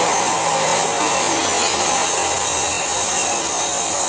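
Steady, loud rushing noise of metalworking shop equipment running without a break, with faint steady high-pitched tones over it.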